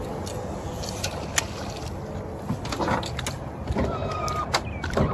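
Baitcasting reel cranked and rod handled while a glide bait is retrieved, with light clicks and handling rustles over a steady low rumble.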